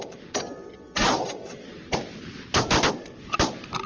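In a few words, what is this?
shotgun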